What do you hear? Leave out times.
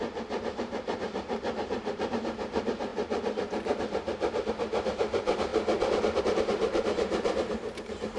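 Somerset & Dorset 7F 2-8-0 steam locomotive No. 53809 working hard with a freight train. Its exhaust beats come fast and even from the chimney and grow steadily louder as it approaches.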